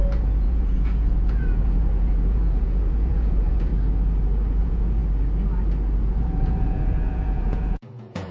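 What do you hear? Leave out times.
Elevated metro train running, heard from inside the passenger car: a steady low rumble of the wheels on the rails.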